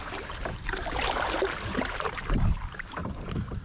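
Kayak paddle strokes, the blade dipping and splashing in calm water, with a low thump about two and a half seconds in.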